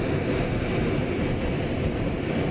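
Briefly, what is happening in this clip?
A tank running steadily.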